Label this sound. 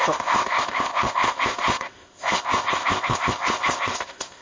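airsoft gun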